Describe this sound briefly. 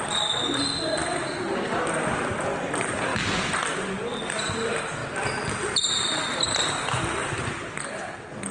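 Table tennis rally: the ball clicking off bats and table at irregular intervals, with a few short high squeaks, over background voices in a sports hall.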